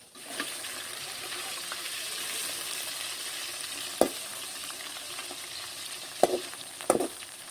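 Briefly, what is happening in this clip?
Small fish frying in hot oil in a metal kadhai.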